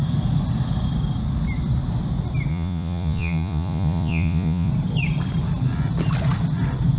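A hooked carp splashes at the surface close to the bank about six seconds in. Before that, a bird gives five short falling chirps about a second apart, each louder than the last, over a steady low hum.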